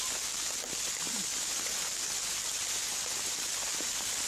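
A steady, even hiss of noise, with a faint click just under a second in.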